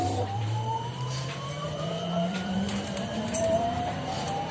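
Bogdan T901 trolleybus's electric traction motor and inverter whining, the pitch rising steadily as the trolleybus picks up speed, with a fresh rise from about three and a half seconds in. A knock near the end.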